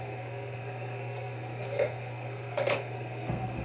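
Pot of pork broth boiling on a stovetop over a steady low hum. There is one sharp knock about two seconds in and a short clatter of knocks just under a second later.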